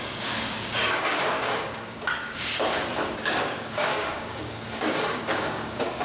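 Irregular metal clanks and knocks, several ringing briefly, as a bent steel truck fender section on its lifting chains is handled against a rotary compression bending machine, over a steady machine-shop hum.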